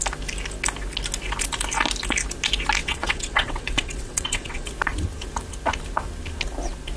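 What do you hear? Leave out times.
Kitten chewing raw meat from a bowl: a dense, uneven run of small clicks and bites throughout, over a low steady hum.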